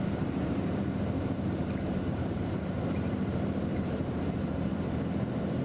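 Steady drone of a Mercedes-Benz Atego bitruck's diesel engine with tyre and road noise, heard from inside the cab while cruising along a highway.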